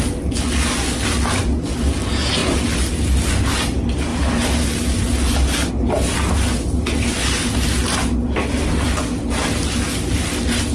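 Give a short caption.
Gloved hands kneading and squeezing a large mass of raw ground meat sausage filling: soft, irregular squishing over a low steady hum.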